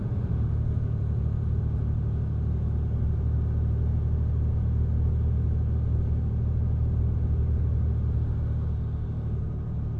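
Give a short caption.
Mercedes-Benz Citaro C2 G hybrid bus's diesel engine pulling hard under acceleration, heard from inside the rear of the bus.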